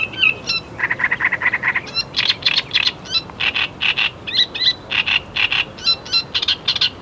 at the river Oder, listening to a sedge warbler (Schilfrohrsänger in german, guessing)
(Sony PCM D50, internal mics)
Letschin, Germany, 31 May